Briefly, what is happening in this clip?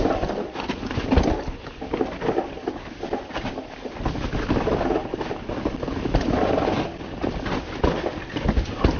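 Mountain bike being ridden down a dirt jump trail: steady rumble of tyres on dirt and rattling from the bike, broken by irregular knocks and thuds as it lands jumps.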